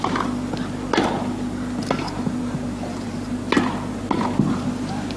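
Tennis ball struck by rackets in a rally on a grass court: sharp single pocks about a second apart, then three quicker ones in close succession near the end, as at the net.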